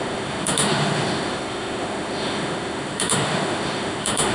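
Computer mouse button clicks: three pairs of quick, sharp clicks spaced a second or more apart, over faint hiss.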